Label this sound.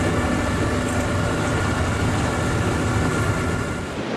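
wind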